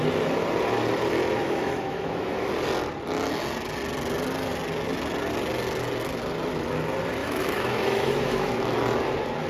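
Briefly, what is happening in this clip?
Several pickup trucks doing burnouts and donuts together, engines revving hard and rear tyres spinning on the asphalt, a continuous loud din that swells and dips.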